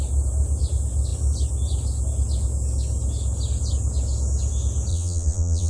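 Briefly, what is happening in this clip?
Summer field ambience: insects droning in a steady high hiss.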